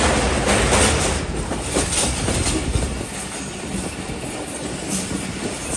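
Passenger train coaches running at speed, wheels rumbling and clattering on the rails over a steel girder railway bridge. The noise drops about three seconds in as the train comes off the bridge onto ballasted track.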